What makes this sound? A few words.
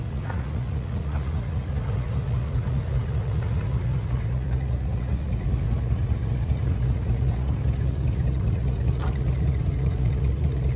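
car engine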